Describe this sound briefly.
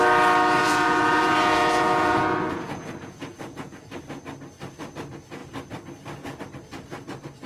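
Train horn sounded in three long blasts.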